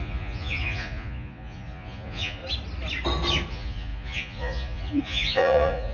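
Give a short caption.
Sparrow chirping: many short, high chirps, irregularly spaced.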